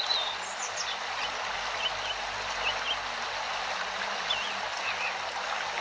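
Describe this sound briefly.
Steady rush of running water like a stream.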